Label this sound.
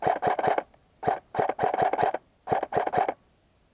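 airsoft gun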